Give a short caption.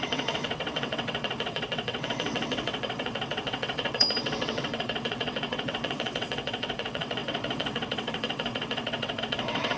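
Magnetic stirrer's motor humming steadily while it mixes a sodium hydroxide solution.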